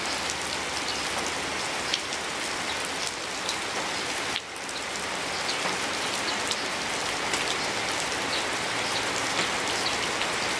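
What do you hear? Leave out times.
Steady rain falling, with many close, crisp drop taps over an even hiss.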